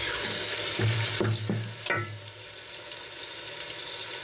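Hot oil and browned onions sizzling in a large aluminium pot as a spoonful of garlic-ginger paste goes in. A few sharp knocks of a spoon against the pot come about a second in, and the sizzling is quieter after about two seconds.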